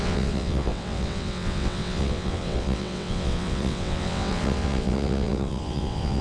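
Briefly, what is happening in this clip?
Quadcopter drone's electric motors and propellers buzzing steadily, heard close up from the drone's own camera, the pitch wavering slightly as it manoeuvres.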